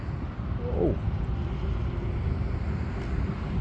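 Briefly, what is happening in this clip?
Cozy M500 Mini Mono electric RC mono boat running high-speed passes on a 3S battery.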